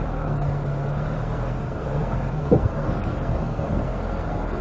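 Off-road vehicle's engine running steadily as it descends a rocky mountain track, with two knocks of the vehicle jolting over rocks, one a little past halfway and one near the end.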